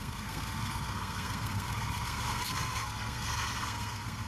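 Heavily loaded dump truck's diesel engine running steadily under load as it pulls across soft dirt, with a low rumble throughout. One sharp click cuts through about two and a half seconds in.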